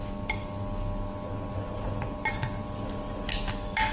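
Silicone spatula stirring a thick curd-and-spice batter in a glass bowl, with a handful of scattered light clicks and taps of the spatula against the glass.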